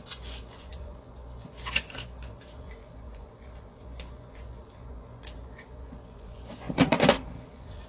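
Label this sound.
kitchen sink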